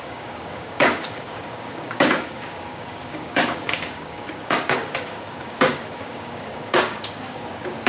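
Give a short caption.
A partly filled plastic water bottle being flipped and landing on a hard kitchen countertop again and again.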